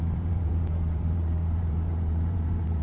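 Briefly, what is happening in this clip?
Cessna 152's four-cylinder Lycoming piston engine and propeller running.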